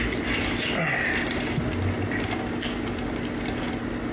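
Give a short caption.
Eating and handling fast food: chewing with scattered light clicks and rustles, over a steady low hum.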